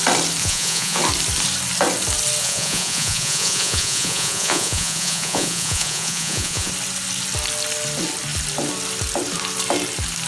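Sliced onions, green chillies and garlic sizzling in hot oil in a non-stick kadai, stirred with a wooden spatula that scrapes and taps against the pan about twice a second.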